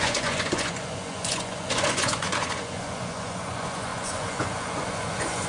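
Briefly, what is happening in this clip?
Fresh mussels cooking in a steaming stainless steel pot.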